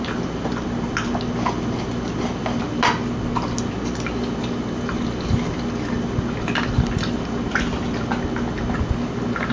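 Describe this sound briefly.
A corgi eating from a plate.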